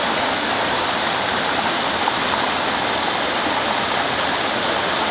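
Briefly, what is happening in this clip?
Small mountain waterfall and stream rushing steadily over boulders.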